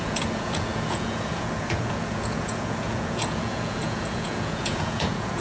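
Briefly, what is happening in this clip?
Wrench on the take-up nuts of a stainless-steel conveyor frame, giving scattered single metallic clicks and clinks as it is repositioned and turned.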